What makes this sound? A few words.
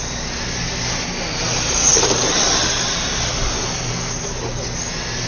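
RC car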